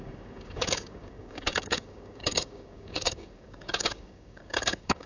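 Sharp metallic clicks and taps, about eight of them at irregular spacing, some in close pairs, from a small hand tool marking out hole positions on an aluminium plate.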